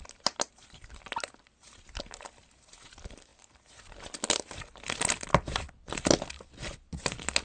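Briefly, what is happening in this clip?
Hands kneading and squeezing slime. First comes a dense crunchy crackling from a slime packed with small metallic tube beads. After a short gap there is one loud burst.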